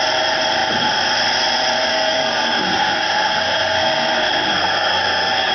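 Reform AR102 Type 6 knife grinder running: a loud, steady mechanical whine made of several high pitched tones, unchanging throughout.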